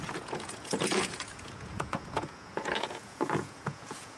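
Keys jangling in the lock of an RV's exterior water-fill hatch, with a string of sharp plastic clicks and knocks as the hatch is unlocked and opened and a garden hose is fitted to the fill inlet.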